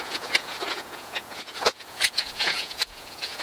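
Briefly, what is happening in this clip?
Aviation snips cutting vinyl J-channel: a run of sharp, irregular snaps and clicks as the blades bite through the plastic, with rattling as the strip is handled.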